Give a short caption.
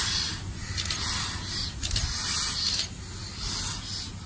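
Bulleid Battle of Britain class three-cylinder steam locomotive 34053 pulling away at low speed.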